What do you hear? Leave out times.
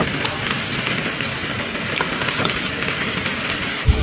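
Hot pot broth bubbling in a metal pot: a steady hiss with scattered small pops.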